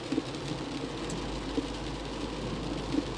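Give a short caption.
Inside a car driving through heavy rain: a steady wash of rain and wet-road tyre noise.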